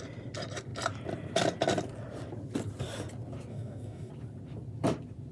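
Boxed action-figure packaging being handled: a few light knocks and rustles of cardboard and plastic. The loudest comes about one and a half seconds in, another near the end.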